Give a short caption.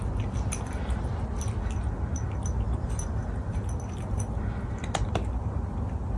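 Calico cat eating dry kibble from a bowl: scattered small crunches and clicks of chewing over a steady low background rumble.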